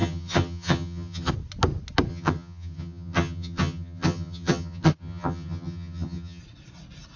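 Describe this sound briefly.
Claw hammer driving nails into wood.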